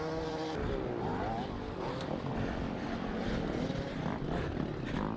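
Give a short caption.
Kawasaki KLX110 pit bike's small single-cylinder four-stroke engine revving up and down in quick bursts as the bike is worked over a log obstacle, with other dirt bike engines running close by.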